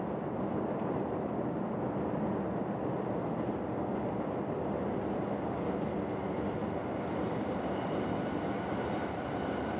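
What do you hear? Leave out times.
A JR East E233-0 series ten-car electric train crossing a steel railway bridge: a loud, steady rumble of wheels on the bridge.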